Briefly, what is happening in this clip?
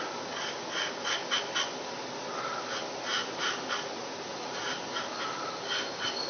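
Vintage Gillette Red Tip double-edge safety razor with a Personna blade scraping through lathered stubble on the neck, cutting across the grain. It is a faint series of short scratchy strokes in small groups.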